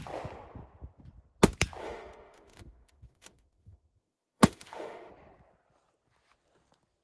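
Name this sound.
gunshot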